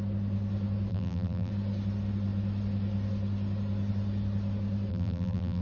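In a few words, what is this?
hum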